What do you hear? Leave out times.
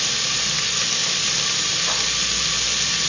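Chicken wing drumettes sizzling steadily as they fry in hot oil in a pressure cooker pot.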